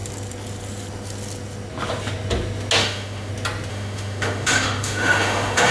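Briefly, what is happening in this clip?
Cookware being handled: a metal baking pan and oven rack clattering as the pan goes into the oven, and dishes knocking on a wooden counter, heard as a string of separate sharp knocks and clinks over a faint steady low hum.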